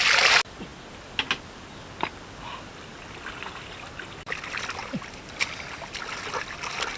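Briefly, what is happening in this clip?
Water splashing and trickling as skinned frogs are rinsed in half of a broken pot.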